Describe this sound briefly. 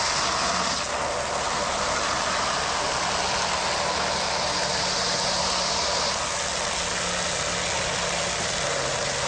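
Water gushing from a garden hose into a plastic kiddie pool.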